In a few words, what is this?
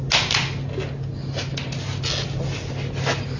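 clicks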